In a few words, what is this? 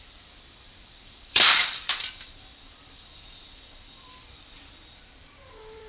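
airsoft rifle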